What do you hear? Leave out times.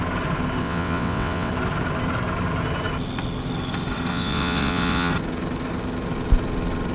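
Vertical milling machine running and cutting a steel bar clamped in a vise.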